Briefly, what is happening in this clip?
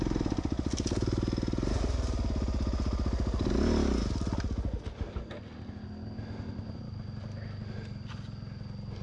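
Dirt bike engine working under load on rough ground, with repeated bursts of throttle.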